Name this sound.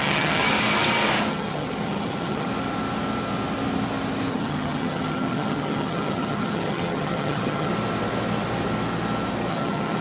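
machinery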